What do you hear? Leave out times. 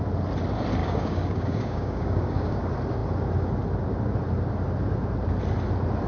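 Wind on the microphone and wash of water over a steady low engine drone from passing vessels. A few brief hissing swells rise and fall.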